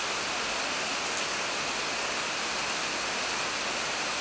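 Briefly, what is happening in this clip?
Steady heavy rain falling on dense rainforest foliage, an even hiss of water on leaves.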